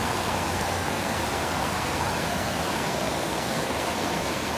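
Big Thompson River rushing steadily over shallow riffles, a constant even hiss of flowing water.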